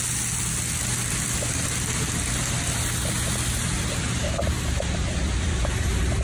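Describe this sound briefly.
Model train running on the layout: a steady low hum with light, scattered clicks from the wheels on the track.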